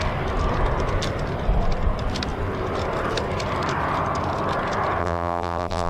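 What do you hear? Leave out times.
Aircraft engine noise, a steady rushing hum that swells and fades, with wind buffeting the microphone in low irregular rumbles.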